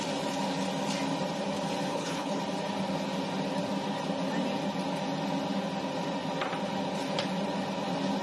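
A steady droning hum, with a few faint scrapes of a spatula against a stainless-steel pan as sticky rice is stirred.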